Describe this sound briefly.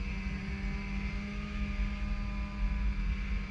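Snowmobile engine running at cruising speed, its pitch dipping and rising a few times as the throttle changes, with a heavy low wind rumble on the microphone.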